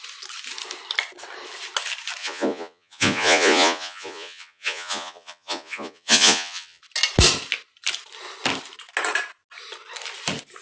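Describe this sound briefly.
Intermittent crinkling and rustling of packaging with light clicks of a fork on a plate as smoked oysters are laid on crackers.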